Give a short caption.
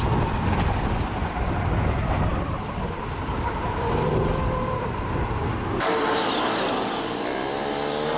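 Rental kart's four-stroke engine heard from onboard while lapping, its note rising and falling with the throttle through the corners, over steady wind noise.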